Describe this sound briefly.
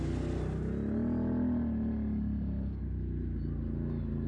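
ATV engine running under load on a muddy trail, its revs climbing and dropping again and again as the throttle is worked.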